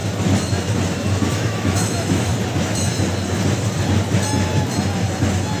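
A loud, unbroken din from a huge festival crowd, mixed with fast, dense temple drumming of a chenda melam.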